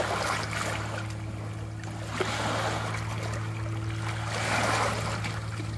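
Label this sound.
waves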